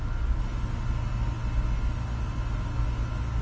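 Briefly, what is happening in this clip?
Steady low background hum with a faint, even high-pitched whine above it and no distinct events: room tone.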